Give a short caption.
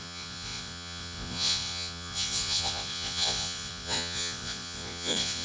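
A tabby cat sniffing right at the microphone and brushing its fur against it.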